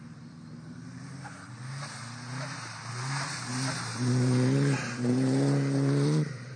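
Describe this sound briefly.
Car engine revving hard in repeated throttle surges as the car slides through a bend on snow, growing louder as it nears.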